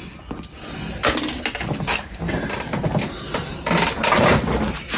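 Irregular clicks, taps and rustling from handling a tool and a leather purse at a sewing table and getting up from it. A sharp click comes about a second in, and a cluster of louder knocks near the end.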